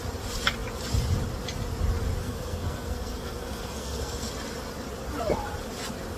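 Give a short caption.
Honeybees buzzing steadily from a swarm caught in a trap box as it is opened.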